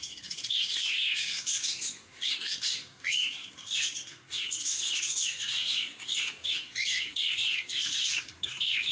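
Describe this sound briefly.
Caged budgies chattering: a dense, unbroken stream of high chirps and warbles from several birds at once.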